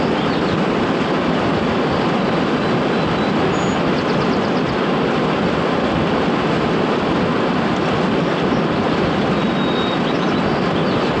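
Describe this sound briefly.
Steady rushing outdoor noise with no gusts or breaks, with a few faint short high chirps over it.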